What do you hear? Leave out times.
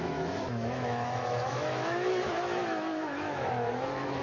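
Off-road race trucks powering through a dirt curve, their engines revving up and easing off in turn, several engines overlapping and rising and falling in pitch.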